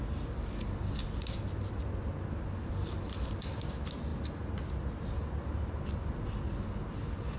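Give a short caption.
Kitchen knife peeling the skin off an apple by hand: small, crisp cutting and scraping clicks at an irregular pace, over a low steady hum.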